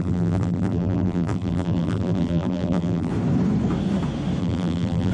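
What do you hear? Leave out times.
Vienna U-Bahn trains running along the U4 line: a steady rumble of wheels on rail, with many small clicks. A thin whine comes and goes over it.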